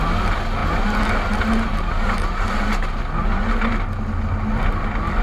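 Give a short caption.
Ford Fiesta R5 rally car's 1.6-litre turbocharged four-cylinder engine driven hard at high revs, its pitch stepping up and down with gear changes and braking. The gravel road surface adds a constant noise under it, heard from a camera mounted on the car's outside.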